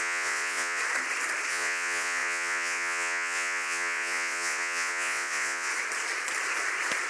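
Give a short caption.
Audience applauding.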